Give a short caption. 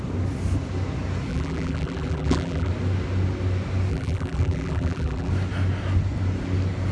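Tanker truck's engine running steadily, a continuous engine hum over road noise.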